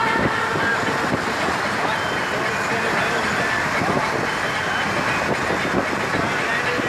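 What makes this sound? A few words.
vehicle horn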